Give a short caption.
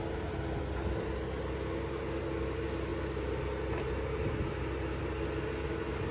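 Bobcat T250 compact track loader's turbo diesel engine running steadily while the machine carries an old tractor on its forks.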